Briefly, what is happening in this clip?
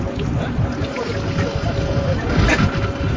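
Deck ambience on a fishing boat at sea: a steady low rumble with wind and water noise and a faint steady tone that comes and goes.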